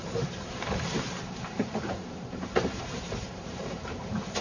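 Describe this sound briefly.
Low, steady rumble of wind and water on an open boat deck.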